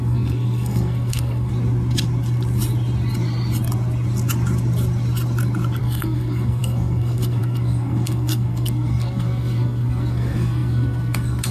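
Small clicks and snips of handwork on a plastic speedometer housing as pieces of tape are cut and pressed in place, a few sharper clicks standing out, over a steady low hum.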